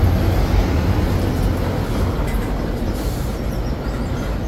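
Steady low rumble with an even hiss of background noise, easing off a little over the seconds.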